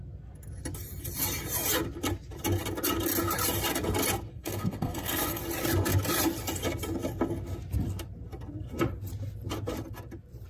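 Irregular rubbing and scraping as gloved hands handle the transmission dipstick tube and refit the dipstick, with a few sharp clicks near the end.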